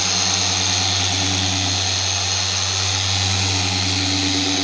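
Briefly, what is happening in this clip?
Random orbital car polisher running at its top compound speed, working cutting compound into the paint on a paint-correction pass. A steady hum with a higher whine above it, swelling slightly now and then as the pad is pressed and moved.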